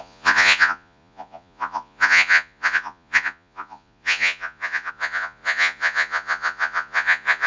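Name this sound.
coucal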